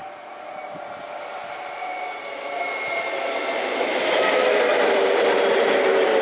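Hokuso Railway 9100 series 'C-Flyer' electric train approaching and running past close by: a rushing noise of wheels on rail with several steady whining tones, growing louder until about four and a half seconds in, then staying loud as the cars go by.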